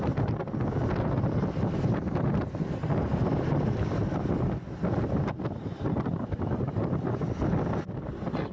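Wind buffeting the microphone of a camera phone held at the window of a moving vehicle, a steady loud rush with road and engine noise underneath.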